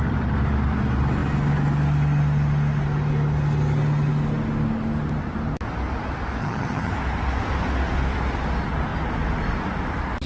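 Road traffic with the low, steady drone of semi-truck diesel engines as tractor-trailers and cars pull through an intersection. The sound breaks off abruptly about five and a half seconds in and changes again near the end.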